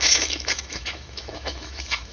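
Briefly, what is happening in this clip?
Close-miked eating sounds: noodles slurped from bakso meatball soup and chewed, with irregular wet smacks and a few louder slurps.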